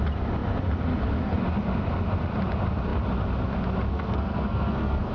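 Steady engine and road rumble heard from inside a moving vehicle, with a few faint clicks.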